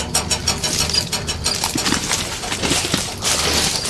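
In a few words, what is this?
signal relay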